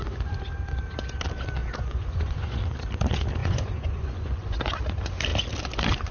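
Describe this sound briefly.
Rustling and crinkling of green chili pepper plants handled up close.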